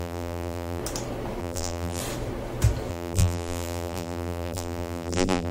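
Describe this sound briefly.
Scattered clicks of a computer keyboard and mouse.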